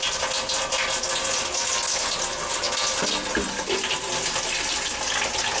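Water pouring from a plastic pitcher over hair and splashing into a stainless steel kitchen sink, a continuous irregular splashing as the hair is rinsed.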